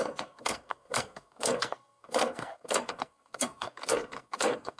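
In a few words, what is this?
hammer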